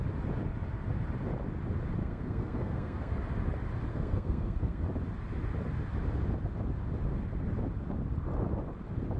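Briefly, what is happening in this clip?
Wind buffeting the microphone over a steady rush of water, from small sailing boats racing in a strong breeze.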